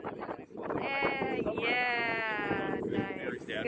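A person's voice holding a long, wavering, bleat-like note for about two seconds, with wind rumbling on the microphone.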